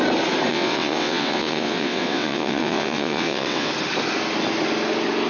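Wind rushing and buffeting over a phone's microphone on a moving bicycle, a steady rough noise, with street traffic underneath.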